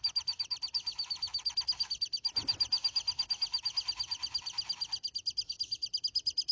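Insects trilling in a high, steady, rapid pulse, about ten pulses a second. A lower pulsing layer joins in and stops about four and a half seconds in, and there is one brief low thump a little before the middle.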